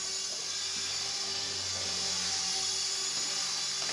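Align T-Rex 450 electric RC helicopter in flight: its brushless motor, gears and spinning rotor blades give a steady high-pitched whine, the pitch shifting slightly as the headspeed changes.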